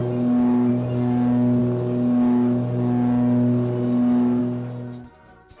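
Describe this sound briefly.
Propeller aircraft in flight, heard from inside the cabin.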